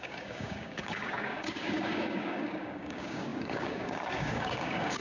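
Sharp knocks of hockey pucks and sticks on an ice rink, the loudest about a second in and several smaller ones later, over the scrape of skate blades on the ice.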